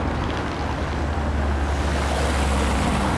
Park Spoor Noord, Antwerpen, België - Kinderkopkes
Recorded close to a street with cobbles. In our Dutch dialect we also use the word "Kinderkopkes" for this typical cobbles. It's roughly translated in little children's heads. I used the X-Y microphone of the H4 recorder. No wind protection, but luckily there wasn't to much wind.
29 March 2013, 16:30